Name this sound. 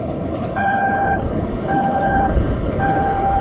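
reversing alarm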